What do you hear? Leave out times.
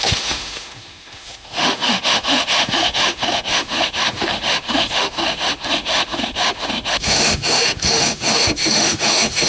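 Bow saw cutting through a dead hardwood log with rapid, even back-and-forth strokes.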